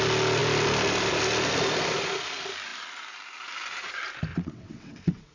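Black & Decker jigsaw cutting through a 3/4-inch bulkhead, its motor running steadily for about three seconds and then winding down as the cut is finished. A couple of sharp knocks follow near the end.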